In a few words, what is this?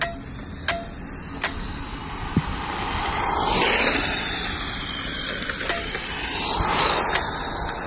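RC transmitter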